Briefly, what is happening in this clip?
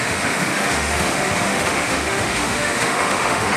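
Busy market crowd ambience: many people talking at once over a steady rushing noise, with irregular low thumps.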